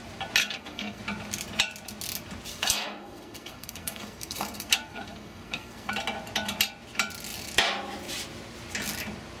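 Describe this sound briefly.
Ratchet wrench clicking in irregular spurts, with metal tools clanking, as a puller's forcing screw is cranked against a blower motor shaft frozen in the hub of a squirrel-cage wheel.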